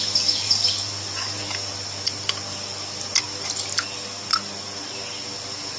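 Rinse water dripping and trickling off a piston lifted out of a steel pail, followed by a few sharp clicks, the loudest about four and a half seconds in, as the piston is handled against the pail. A steady high cricket chirr runs underneath.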